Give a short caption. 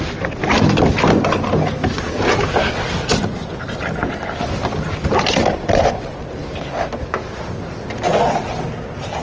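A heavy fabric friction pad being spread over a cruise missile's body and strapped down: irregular rustling and scraping of the pad material, with scattered knocks and clicks from the straps and fittings.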